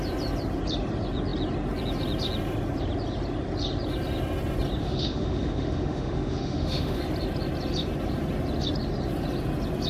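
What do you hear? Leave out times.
Outdoor ambience: a steady low rumble, with many short, high chirps of small birds repeating throughout.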